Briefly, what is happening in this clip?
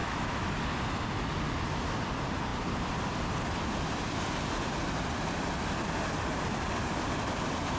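Steady outdoor beach ambience: surf and wind, with road traffic mixed in.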